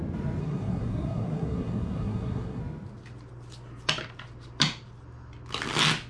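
Steady low rumble of airliner cabin noise in flight that cuts off about two and a half seconds in. Then a deck of playing cards is handled: two sharp clicks as the split stacks are knocked together, and near the end a short riffle shuffle.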